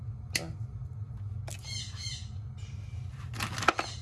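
A parrot squawking in two short bouts of high, scratchy calls, about two seconds in and again near the end. Two sharp clicks fall between them, the louder one near the end.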